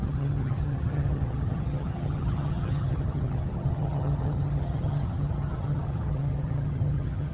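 A vehicle engine running steadily at low revs, a deep even rumble.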